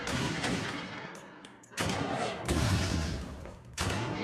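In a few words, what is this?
bang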